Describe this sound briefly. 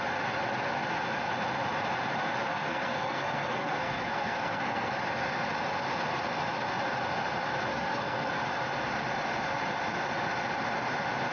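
Nail dust collector fan running steadily, a constant whir with a hum in it.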